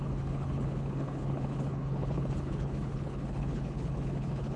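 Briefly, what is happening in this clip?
Helicopter engine and rotor running steadily, heard from inside the cabin, with a strong, unbroken low hum under the noise.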